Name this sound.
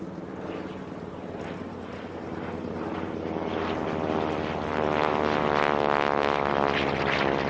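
aircraft engine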